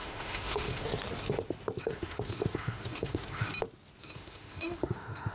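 Heavy stone pestle knocking and grinding against a stone mortar as spice powders and grated coconut are worked into a masala, an irregular run of sharp stone-on-stone knocks.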